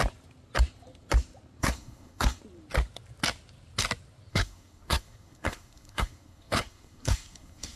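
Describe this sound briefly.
Steady rhythmic chopping.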